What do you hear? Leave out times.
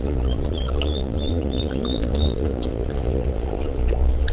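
A steady low rumble of wind and handling on the microphone over water lapping at the bank.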